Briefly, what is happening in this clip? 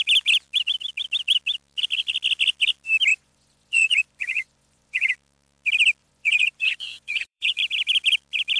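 Ducklings peeping: runs of rapid, high-pitched peeps alternating with single down-slurred peeps, with short pauses between.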